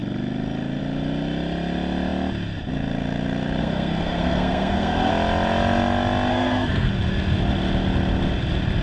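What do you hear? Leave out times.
1991 Yamaha Virago 750's V-twin engine under way, heard from the rider's seat; it has a single-carburettor conversion and runs poorly, by the owner's account. The revs climb.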